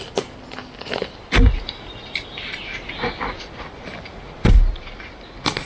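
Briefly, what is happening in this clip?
Wooden logs knocking together as they are set down on a pile.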